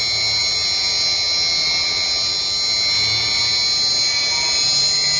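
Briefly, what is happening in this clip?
Shapeoko 3 XXL CNC spindle whining steadily at 12,000 rpm as it plunges a 0.100-inch drill bit into walnut. The bit goes straight in without pecking.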